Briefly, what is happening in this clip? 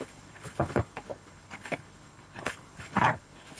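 A screwdriver clicking, scraping and knocking against the plastic and metal housing of a BMW E38/E39 auxiliary coolant pump while it is pried open by hand, with irregular sharp clicks spread throughout and parts knocked against a wooden workbench.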